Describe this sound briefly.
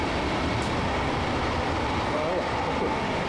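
Cabin noise of an n-Wagen passenger coach under way: the steady rumble and rolling of wheels on the track, with a faint steady whine.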